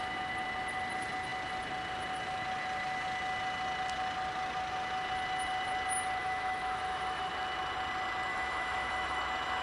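Dutch level-crossing warning bells ringing without a break as a steady ringing tone, the barriers down. Near the end the rising noise of an approaching train grows louder under the bells.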